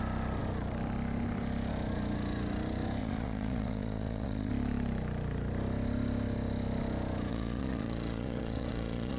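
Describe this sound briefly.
ATV engine running under throttle while the machine is ridden through snow.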